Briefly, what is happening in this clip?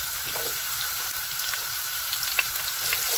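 Sliced red onions sizzling in hot oil in a pan, with small crackles.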